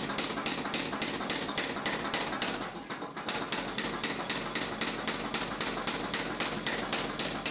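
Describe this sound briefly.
Power hammer pounding a red-hot iron bar in rapid, steady blows, drawing it out to a tapered point.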